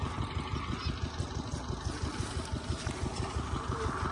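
8 hp diesel engine water pumpset running steadily, a rapid even beat of exhaust pulses.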